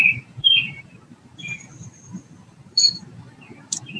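Small birds chirping in short, separate calls: a few chirps in the first second and a half, a thin high whistle held for under a second, and a sharper chirp about three seconds in.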